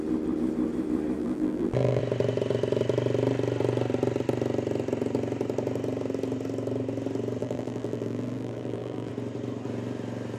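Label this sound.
motorcycle engine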